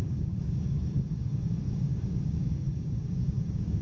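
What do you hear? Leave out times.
Steady, loud low rumble of engine and airflow noise inside the cabin of a Boeing 747-400 airliner in flight at low altitude with its flaps extended.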